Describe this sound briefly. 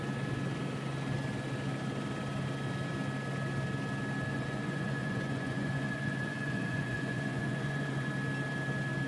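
Helicopter engine and rotor noise heard from inside the cabin in flight: a steady drone with a constant high whine.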